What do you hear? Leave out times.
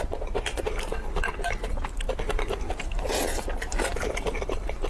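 Close-miked chewing and wet mouth sounds of someone eating spicy noodles, with a wooden spoon scraping and tapping a ceramic bowl.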